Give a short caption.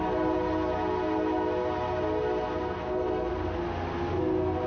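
Brookville BL36PH diesel-electric locomotive and its bilevel coaches passing close by, the engine running with a steady low hum.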